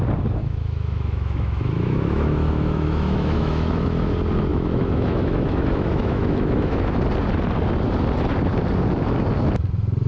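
Yamaha motor scooter's engine running under way, its note rising and falling a little with the throttle. A sharp click comes about nine and a half seconds in, after which the engine note is lower as the scooter slows.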